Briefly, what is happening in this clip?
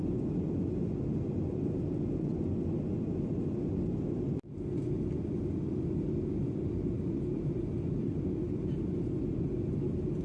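Steady cabin roar of a Boeing 737-900ER in flight, its CFM56-7B engines and airflow heard from a window seat over the wing.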